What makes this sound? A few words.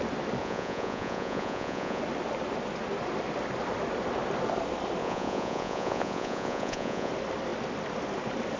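stream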